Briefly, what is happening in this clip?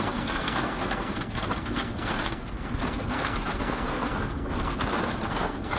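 Gravel and stones thrown up by the tyres pelting the underbody and wheel arches of a Toyota 86 rally car at speed on a gravel stage: a dense, continuous hiss of small hits that largely drowns out the engine.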